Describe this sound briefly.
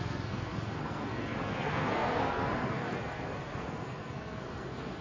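A road vehicle passing by.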